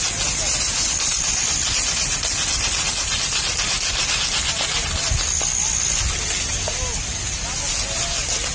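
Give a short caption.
A shaving brush working lather into a beard with quick, repeated rubbing strokes.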